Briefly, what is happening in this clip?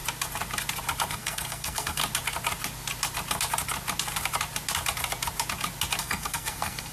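Fast, continuous touch typing on a Filco Majestouch 2 mechanical keyboard with Cherry MX Silent Red switches, a dense, irregular patter of dampened keystrokes at about 70 words per minute.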